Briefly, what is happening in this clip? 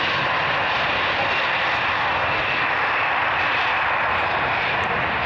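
Airbus A321-211's CFM56 turbofan engines at takeoff thrust during the takeoff roll.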